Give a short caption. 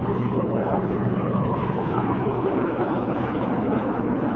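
Piston-engined propeller warbird flying past, a steady engine drone whose pitch slowly drops.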